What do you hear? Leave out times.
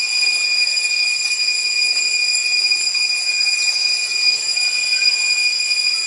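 Cicadas shrilling in the trees: a steady, unbroken high-pitched whine with evenly spaced overtones above it.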